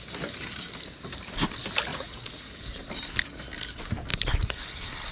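Steady open-air noise of a small boat on the water, with a few scattered clicks and knocks. The loudest is a pair of low thumps about four seconds in.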